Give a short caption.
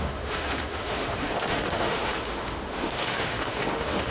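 Newspaper sheets rustling and crinkling as they are pulled apart and laid flat on a floor, in short irregular rustles.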